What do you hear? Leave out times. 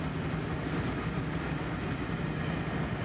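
Freight train hauled by several diesel locomotives passing.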